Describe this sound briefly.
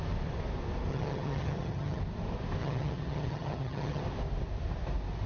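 A train running along the track at speed: a steady low rumble of wheels on rails, with a few faint clicks from the rail joints.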